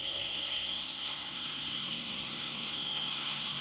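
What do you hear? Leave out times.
Ducati Scrambler 800's air-cooled L-twin engine running through a MIVV Ghibli slip-on exhaust, its note rising and falling over and over as it is revved and eased off.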